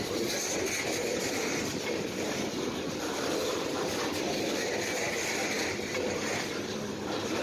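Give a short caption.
Coal hopper cars of a freight train rolling past: a steady rumble of steel wheels on the rails, with irregular clacks and clanks.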